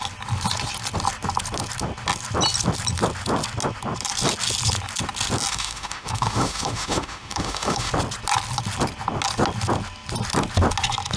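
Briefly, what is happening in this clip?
Plastic wrapping crinkling and metal parts clicking and clinking as a helping-hands soldering kit is unpacked: an irregular run of small crackles and clicks.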